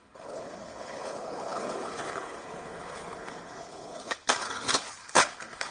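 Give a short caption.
Skateboard on pavement.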